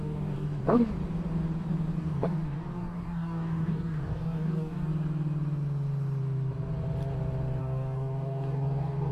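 Suzuki GSX-R sportbike's inline-four engine, fitted with an aftermarket pipe, running steadily at highway speed under wind rush. The engine note drops slightly about halfway through and then holds steady.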